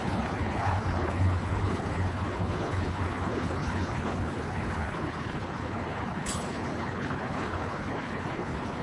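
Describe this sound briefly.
Steady road traffic rumble with buses, broken by several short hisses of air brakes.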